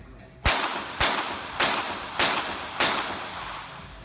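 Five shots from a .22 Short rapid-fire pistol, fired about 0.6 s apart as one rapid-fire series, each followed by a short echo.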